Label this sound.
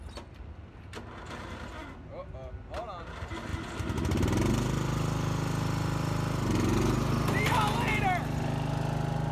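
lawn mower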